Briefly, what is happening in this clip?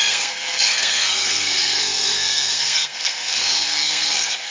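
Angle grinder running with its disc pressed against a rusted steel car fender, grinding rust and paint down to bare metal.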